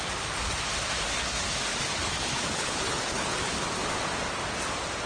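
Steady wash of small waves on a rocky, pebbly shore, with wind rumbling on the microphone.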